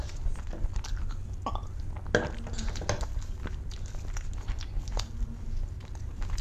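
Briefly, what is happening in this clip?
Close-miked eating of a strawberry cream cake: soft chewing and mouth sounds, with small clicks and scrapes of a metal spoon on the dish, picked up by a lapel microphone.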